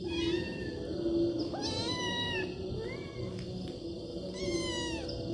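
Kittens meowing: four high-pitched mews, each rising and then falling in pitch, about a second and a half apart.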